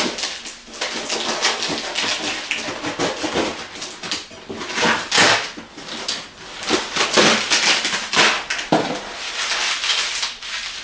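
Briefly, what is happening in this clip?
Orange plastic bubble wrap crinkling and crackling as it is torn open and pulled off a chrome exhaust header, in uneven bursts with several sharp loud crackles.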